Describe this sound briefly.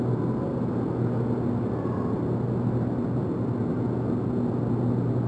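Santiago Metro Line 6 trains standing at a station, with a steady rumbling hum of the train equipment.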